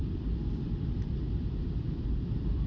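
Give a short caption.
Jet airliner cabin noise at a window seat in flight: a steady low roar of engines and airflow.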